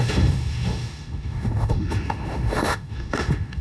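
Hands handling a cardboard collector box and its plastic tray: faint rustling and scraping, with a few sharp clicks in the second half as fingers work the die-cast car out of the tray.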